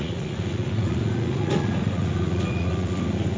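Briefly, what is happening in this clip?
A motor's low steady drone.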